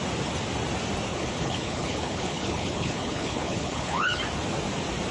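Steady rush of a fast river running over rocks. A little past three and a half seconds in comes one short high call that rises and then falls in pitch.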